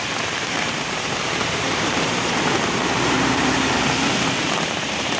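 Heavy rain pouring, with an intercity coach's engine and tyres on the wet road passing close by. The engine grows louder about halfway through as the bus goes past.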